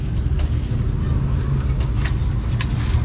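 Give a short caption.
Steel meat cleaver striking a thick round wooden chopping block as meat is chopped.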